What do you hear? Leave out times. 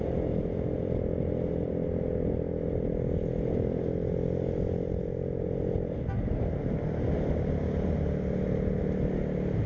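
Motorcycle engine running while riding, its note holding steady for stretches and changing pitch several times as throttle and gears change.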